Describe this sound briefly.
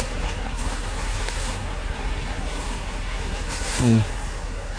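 A vehicle engine idling steadily, with now and then the rustle and crinkle of plastic bags being opened and handled.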